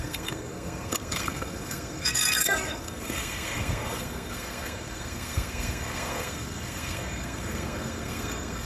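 Wind rumbling on the microphone, with a few knocks of tools and stone. The loudest is a ringing metallic clink about two and a half seconds in.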